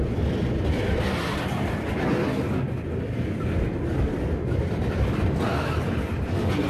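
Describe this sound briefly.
Freight train cars rolling past at close range: a steady, loud rumble of steel wheels on rail, with recurring clatter as the wheels pass over rail joints.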